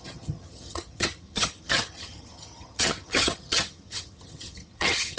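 A deck of tarot cards being shuffled and handled by hand: faint, short card flicks and riffles coming in irregular bursts.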